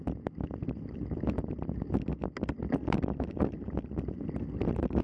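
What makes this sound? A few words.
mountain bike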